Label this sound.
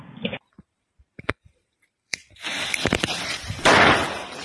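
firecracker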